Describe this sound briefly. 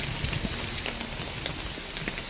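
Light rain falling on a wet street, a steady patter with many small drops ticking close by.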